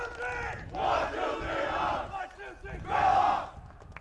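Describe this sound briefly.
A soccer team chanting together in a pregame huddle.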